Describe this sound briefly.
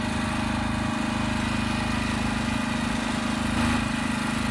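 Electric shearing clippers running with a steady hum as they cut through llama fleece.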